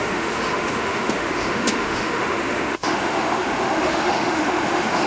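Steady rushing outdoor background noise with short, faint bird chirps recurring high above it, and one sharp click near the end.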